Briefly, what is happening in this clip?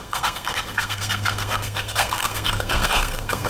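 Small paring knife cutting the seed core and white ribs out of a halved green bell pepper: a quick run of short, crisp cuts and scrapes through the pepper flesh.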